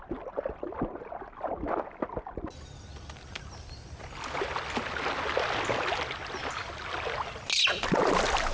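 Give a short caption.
Water splashing and sloshing in irregular bursts.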